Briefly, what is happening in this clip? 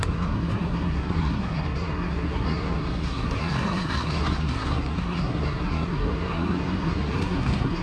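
Steady riding noise from a fat-tire e-bike on the road: a low rumble of tyre hum and wind on the microphone.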